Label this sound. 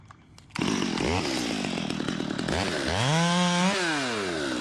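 chainsaw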